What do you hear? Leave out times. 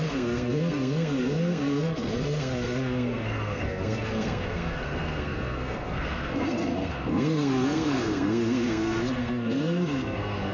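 Dirt bike engine revving hard and backing off over and over, its pitch rising and dropping repeatedly, with several longer, louder pulls.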